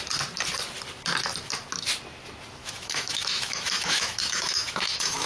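Scuffling and quick irregular clicks of a kitten's paws and claws on a wooden floor as it tussles with a cloth hand puppet, with a short lull about halfway through.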